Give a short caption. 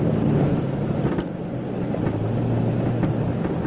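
Off-road vehicle's engine running at low speed as it crawls over a rocky dirt trail, a steady low hum under tyre and gravel noise, with wind on the hood-mounted microphone.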